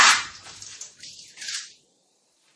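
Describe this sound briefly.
A few short knocks and clatters of kitchen containers being handled.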